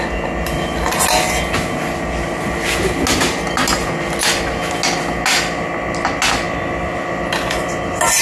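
Metal kitchen utensils clinking and tapping against a ceramic plate and a stainless-steel pot, about a dozen irregular clinks with the loudest about a second in, over a faint steady hum.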